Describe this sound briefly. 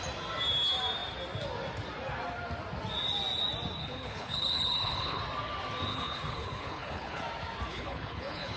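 Volleyball in a large gym hall: balls bouncing and being struck with sharp smacks, and sneakers squeaking briefly on the hardwood court several times, over people talking.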